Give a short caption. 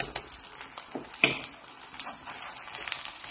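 A spatula knocking and scraping on a flat tawa griddle as a folded börek is pressed and turned.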